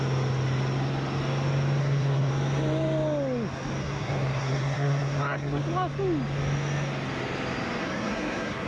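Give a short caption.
A truck engine running.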